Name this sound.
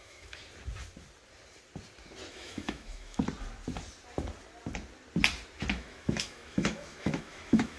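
footsteps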